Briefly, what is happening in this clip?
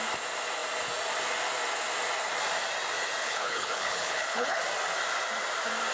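Handheld hair dryer running steadily, a rush of air with a constant whine, blowing on a wet dog's coat after a bath.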